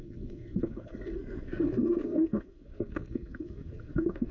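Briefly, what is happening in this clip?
Muffled water sound heard through a camera held underwater.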